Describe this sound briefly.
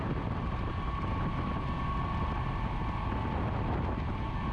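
Mosquito XE285 ultralight helicopter's engine and rotor running steadily, heard from inside the cockpit, during the low approach to a grass strip.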